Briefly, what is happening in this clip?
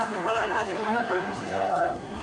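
Background chatter of a crowd, several voices talking at once at moderate level.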